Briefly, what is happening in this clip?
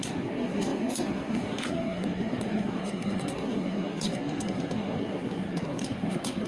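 Small metal clicks and scrapes as spring-steel cage nuts are pressed by hand into the square holes of a steel rack-rail bracket, scattered irregularly throughout, over a steady low hum.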